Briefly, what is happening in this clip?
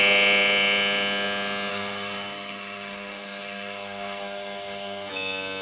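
Honda outboard power trim/tilt unit running on the bench off a jump starter: its 12-volt electric motor drives the hydraulic pump and moves the ram up and down, cycled with the filler cap cracked to bleed air from the fresh oil.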